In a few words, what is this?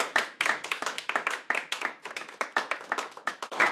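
clapping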